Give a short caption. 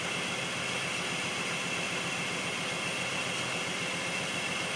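2005 Jeep Liberty's 3.7-litre V6 idling steadily with the hood open. It is running rough with a multiple-cylinder misfire on cylinders 4 and 6, whose ignition coils have shorted secondary windings.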